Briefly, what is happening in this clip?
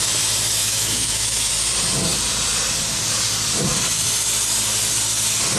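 Gravity-feed paint spray gun hissing steadily as it sprays a car's engine bay.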